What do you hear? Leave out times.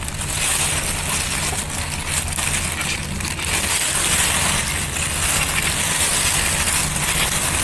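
Clear plastic bags worn over the hands crinkling and rustling in short, irregular crackles as the hands work.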